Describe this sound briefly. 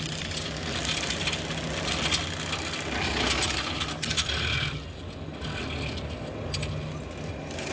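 Compact track loader's diesel engine running hard while its brush cutter shreds brush and small trees, with wood cracking and splintering throughout.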